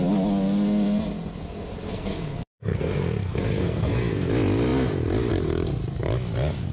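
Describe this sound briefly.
Dirt bike engines running and revving, their pitch rising and falling with the throttle.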